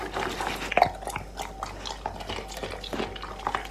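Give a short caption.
A dog eating off a tile floor: irregular licking, smacking and chewing of soft treats and whipped cream, with small clicks and taps against the tile.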